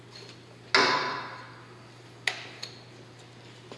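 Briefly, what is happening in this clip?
Knocks and clatter as 1¾-inch fire hose is folded into an aluminium diamond-plate bumper hose tray, with the hose and its metal couplings striking the tray.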